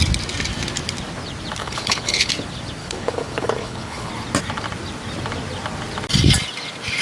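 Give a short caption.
Steel serving spoon clinking and scraping against steel bowls as curry is served, a few scattered faint clicks.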